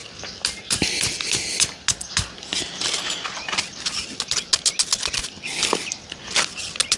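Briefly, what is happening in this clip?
A hammer tapping metal landscape staples into the ground through woven weed fabric. A few separate sharp taps come first.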